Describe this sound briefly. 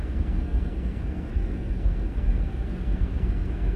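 Road and tyre noise inside a moving car's cabin: a steady low rumble with the engine running, the car driving on a rough road.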